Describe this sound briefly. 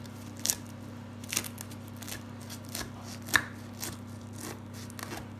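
A knife slicing through the crisp, pan-fried yufka crust of a börek, the layers giving scattered sharp crackles and crunches at irregular moments. A faint steady low hum sits underneath.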